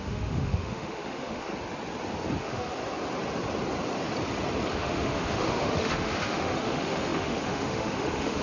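Ocean surf breaking and washing in the shallows, a steady rush that grows gradually louder, with wind buffeting the microphone near the start.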